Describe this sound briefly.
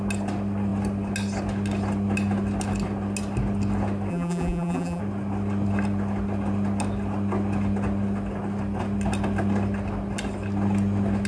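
Front-loading washing machine in its wash cycle: the motor hums steadily as the drum turns, with many light clicks and taps as the wet load tumbles inside.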